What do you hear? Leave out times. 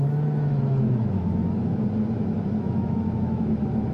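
A car's engine heard from inside the cabin during slow driving, its note rising and falling several times as the car speeds up and slows down.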